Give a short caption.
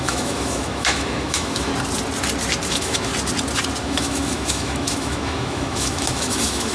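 Gloved hands rolling and shaping a ball of bread dough on a counter: soft rubbing and handling noise.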